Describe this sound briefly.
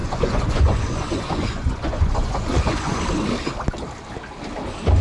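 Wind on the microphone and water washing around a small boat's hull at sea.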